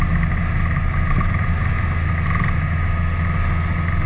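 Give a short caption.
Vehicle engine running steadily at cruising speed, with wind rushing over the mounted camera's microphone.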